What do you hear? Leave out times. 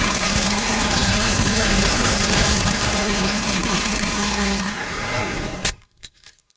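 Electric motor and propeller of a Harbor Freight Wild Hawk foam RC airplane, heard up close from a camera on board.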